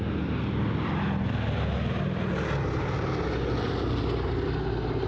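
Four-engine WWII bomber flying past, its radial piston engines and propellers droning steadily and loudly.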